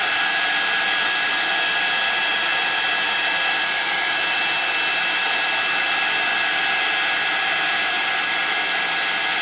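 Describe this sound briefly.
Embossing heat gun running steadily, blowing hot air to melt embossing powder on acetate: a steady hiss with a faint high whine.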